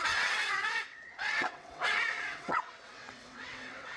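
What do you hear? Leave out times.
Blue-and-yellow macaws screeching in flight.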